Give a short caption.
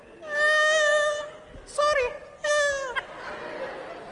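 A man doing a comic vocal impression of a mosquito and a fly fighting in a high, squealing falsetto. It is a string of short rising-and-falling squeals broken by a few longer wavering notes.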